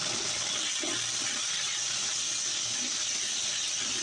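Onions and tomatoes frying in hot oil in a steel kadai, giving a steady sizzle, with a steel ladle stirring through them and lightly knocking the pan now and then.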